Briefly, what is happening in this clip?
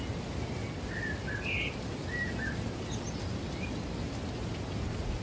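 Steady rush of running water.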